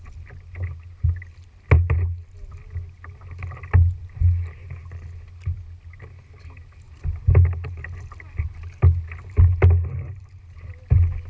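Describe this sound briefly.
Double-bladed paddles working a plastic tandem kayak.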